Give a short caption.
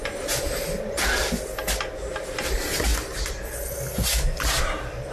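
Scattered rubbing and light clicking handling noises.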